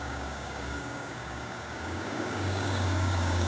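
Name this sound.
truck engine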